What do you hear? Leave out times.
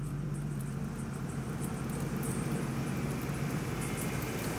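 Car engine running steadily with road noise, a low hum that grows gradually louder.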